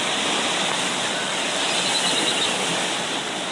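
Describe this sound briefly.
Small lake waves washing onto the shore, a steady rushing hiss.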